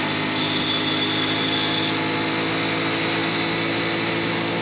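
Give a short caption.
Small motorcycle engine running at a steady cruise, its note holding even pitch.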